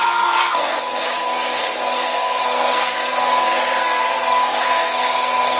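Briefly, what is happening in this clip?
Wood lathe spinning a wooden spindle blank.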